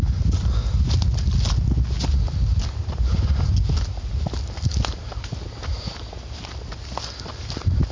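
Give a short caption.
Footsteps on a dry, leaf-littered dirt trail, irregular steps throughout.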